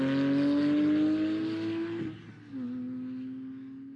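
Sports car engine pulling hard on a race circuit, its pitch climbing steadily. About two seconds in there is a brief drop at a gear change, then it runs on at a steady pitch and fades away.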